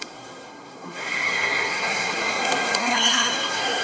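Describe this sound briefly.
Electric train departing.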